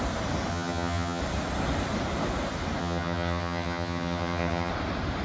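A steady, even rush of falling water from the Tad Fane twin waterfalls.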